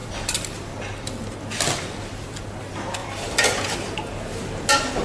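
Steel kitchen utensils clinking against a stainless-steel stock pot and bowls as tongs and a ladle are worked through beef broth. There are a few sharp metallic clinks, the loudest about three and a half and four and a half seconds in, between softer scooping swishes, over a low steady hum.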